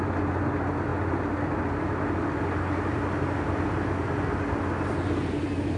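An engine running steadily, a constant drone with a low hum and a steady higher tone that do not change.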